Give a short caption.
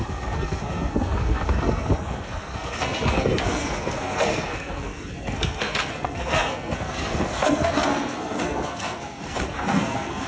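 Truck-mounted mobile crane overturning off a pier while lifting a wooden fishing boat.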